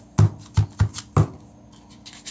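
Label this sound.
objects set down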